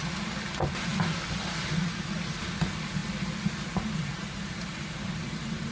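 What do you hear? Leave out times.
Food sizzling in a nonstick frying pan as it is stirred with a wooden spatula, the spatula knocking on the pan a few times.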